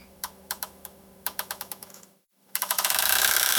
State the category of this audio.
Sound effects > Objects / House appliances